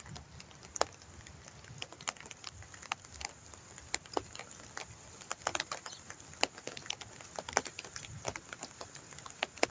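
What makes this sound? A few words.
raindrops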